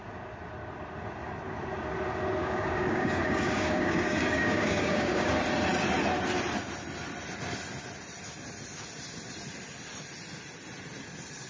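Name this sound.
freight train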